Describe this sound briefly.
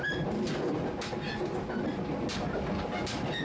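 Steady rumble of a JR 213-series electric train running, heard from inside the gangway between cars, with frequent irregular metallic clinks and brief squeaks from the overlapping checker-plate steel bridge plates shifting against each other.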